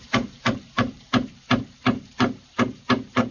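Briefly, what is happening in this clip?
Hammer striking nails to fasten bamboo poles to a wooden frame. A few scattered blows come first.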